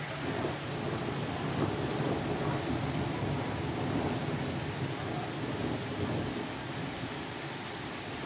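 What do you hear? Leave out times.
Heavy rain pouring in a thunderstorm, with a steady low thunder rumble underneath.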